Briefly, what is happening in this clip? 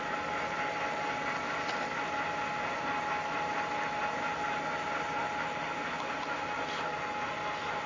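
Wilton 2035 geared-head floor drill press running with its spindle under power, giving a steady mechanical whine from the head.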